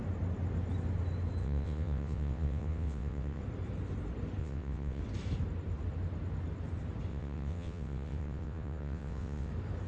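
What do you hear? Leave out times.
The Lobo Marinho passenger ferry's engines running while it berths.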